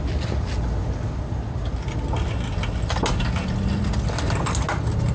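Car jack being let down under an SUV: scattered light clicks and knocks, with two sharp clicks about three and four and a half seconds in, over a low steady rumble.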